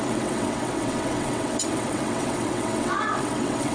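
Steady low background hiss, with one sharp click a little under two seconds in and a short high-pitched call about three seconds in.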